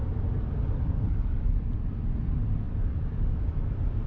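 Steady low road and engine drone heard inside a pickup truck's cab while driving at highway speed.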